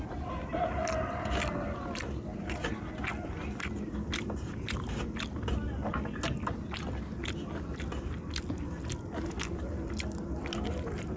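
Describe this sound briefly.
A person eating rice and fish curry by hand, close to the microphone: wet chewing and lip smacking with many small sharp mouth clicks, and fingers working rice on a brass plate.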